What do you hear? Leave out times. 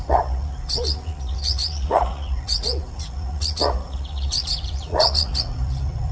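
Small green parrots calling at a nest.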